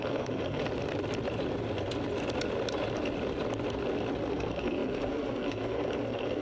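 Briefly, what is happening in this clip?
A pack of mountain bikes riding over cobblestones, heard from a camera mounted on one of the bikes: a steady rattle of the bikes and tyre noise, with scattered clicks.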